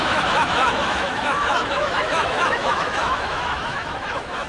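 Studio audience laughing, many voices chuckling together and easing off a little near the end.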